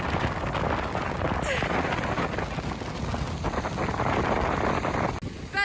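Strong wind buffeting the microphone in a dense, steady rumble, cutting off abruptly near the end.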